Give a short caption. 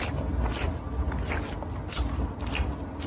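Close-miked chewing of a mouthful of pizza.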